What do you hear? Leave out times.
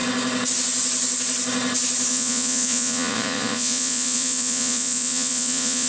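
Air compressor running with a steady hum.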